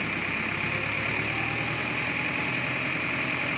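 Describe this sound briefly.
Engine of a road-rail tractor running steadily as it travels along railway track.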